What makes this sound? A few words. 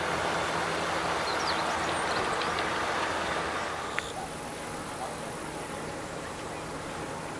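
outboard motor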